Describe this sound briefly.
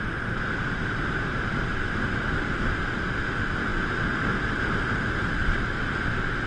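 Steady rushing wind and road noise picked up by a bike-mounted GoPro while riding.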